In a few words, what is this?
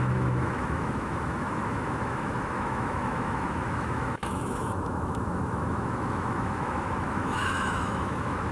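ambient noise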